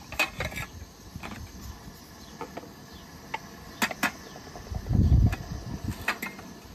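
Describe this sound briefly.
Metal plates, plastic bowls and small clay cups clinking and tapping as they are set down one by one on a low wooden table, with two dull thumps in between.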